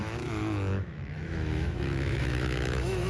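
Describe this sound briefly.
Motocross dirt bike engines revving, their pitch rising and falling again and again as the bikes accelerate and back off round the track, with several running at once.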